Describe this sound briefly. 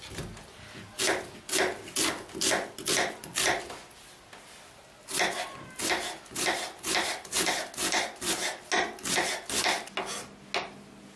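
Kitchen knife chopping through onion and carrot onto a bamboo cutting board.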